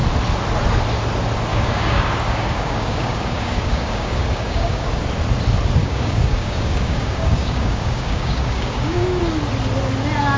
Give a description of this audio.
Small village, wind, Casuarina trees, birds sound, dog sound, Zoom H2n MS +XY